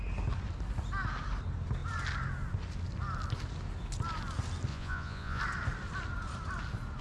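Crows cawing: scattered caws at first, then a run of about six evenly spaced caws in the second half, over a steady low background rumble.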